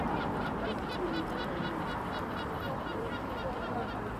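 A bird calling: a rapid, even run of short high chirps, about four a second, that stops near the end.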